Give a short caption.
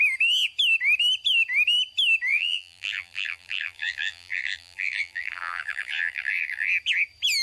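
Chinese hwamei (Garrulax canorus) singing.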